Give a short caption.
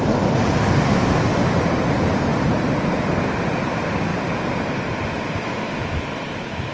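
Surf breaking and washing up a sandy beach.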